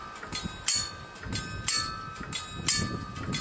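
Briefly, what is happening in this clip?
Level crossing warning bells ringing as the crossing activates for an approaching train.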